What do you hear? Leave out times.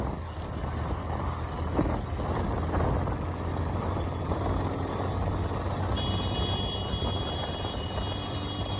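Motorcycle engine running steadily while riding, with a rushing noise that swells a few times.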